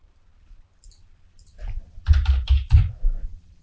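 A few computer keyboard keystrokes, starting about two seconds in, as a new order price is typed into a trading platform.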